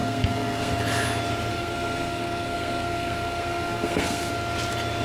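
Bondtech dual-drive extruder stepper motor on an Ender 3 pushing filament out slowly with a steady high whine: the short 15 mm extrusion at the start of an unload script, before the retraction. Two faint clicks come about half a second in and near the end.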